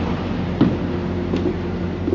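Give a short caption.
Sightseeing boat's engines running with a steady low hum, heard on board.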